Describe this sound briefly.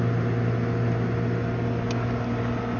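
Steady low electrical hum with even overtones from a running HVAC outdoor unit.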